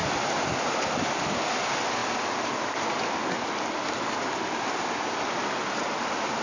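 Ocean surf breaking and washing in over a rocky shore: a steady rush of water.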